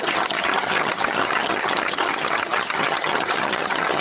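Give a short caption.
A crowd of onlookers applauding, many hands clapping in a dense, steady patter.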